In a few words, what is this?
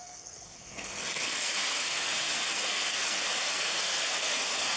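firework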